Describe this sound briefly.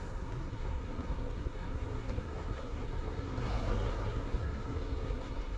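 Motorcycle engine running at a steady pitch while riding on a gravel road, with heavy wind rumble on the microphone and tyre noise on the gravel.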